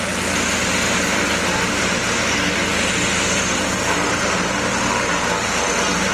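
Zeppelin NT airship's engines and propellers running steadily on the ground, an even engine drone over propeller wash.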